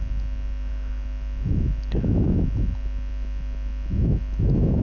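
Steady low electrical mains hum picked up by the recording microphone, with three soft, low, wordless puffs of sound about two, four and five seconds in.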